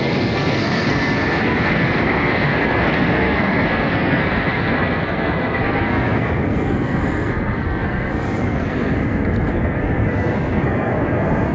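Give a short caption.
Aircraft engines droning steadily under a rushing noise.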